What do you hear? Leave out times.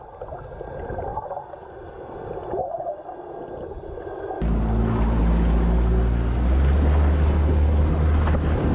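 Muffled underwater sloshing and gurgling of water around a submerged camera.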